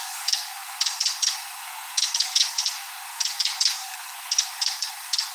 Sound effects > Animals
birds eurasian wren alarm close3
Eurasian wren bird singing
nature, birds, wren, birdsong